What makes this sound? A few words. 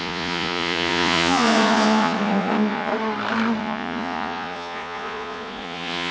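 race car engine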